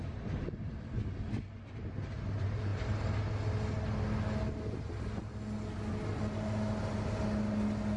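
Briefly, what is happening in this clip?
Railroad tank cars rolling past on steel wheels, a steady rumble with clickety-clack over the rail joints. In the latter part, the steady hum of a CN GE ET44AC diesel-electric locomotive's engine joins the rolling wheels as it approaches.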